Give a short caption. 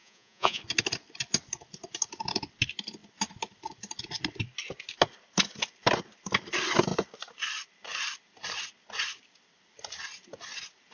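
A diamond sharpening stone rubbing and rasping along a scissor blade in steady strokes, broken off abruptly a few times.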